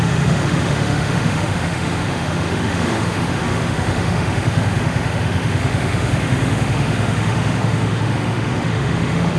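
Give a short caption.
A semi truck driving at freeway speed, heard from inside the cab: a steady low engine and road drone.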